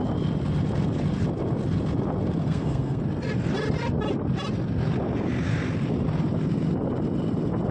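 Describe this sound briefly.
Motorcycle riding along an open road: the engine runs steadily under a constant rush of wind buffeting the microphone.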